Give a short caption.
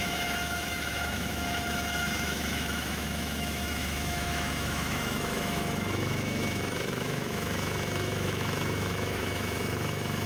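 Medical helicopter running on the ground with its rotor turning: a steady high turbine whine over a low, uneven rotor rumble.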